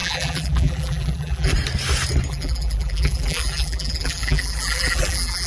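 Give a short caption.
Fishing tackle clinking and knocking a few times over a steady low hum.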